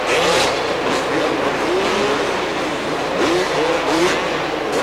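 Two-stroke supercross motorcycles racing, their engines revving in short rising climbs as the riders get on the throttle, over a steady wash of background noise.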